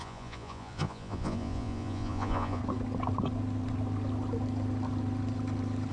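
A bass boat's electric trolling motor switched on about a second in, running with a steady hum, after a sharp click just before it starts.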